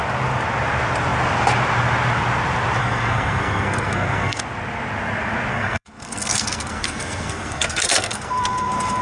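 A steady low hum, then car keys jangling and clicking as the key goes into the ignition of a 2002 Nissan Sentra SE-R Spec V. Then, about eight seconds in, a steady high warning tone starts: the key-in-ignition reminder with the driver's door open.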